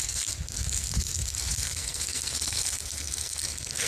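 Footsteps crunching through dry straw and stubble on loose tilled soil: scattered irregular crackles over a steady low rumble.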